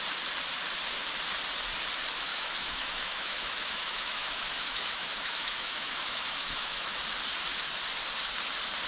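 Waterfall, a thin veil of water pouring down a rock face, making a steady, even hiss.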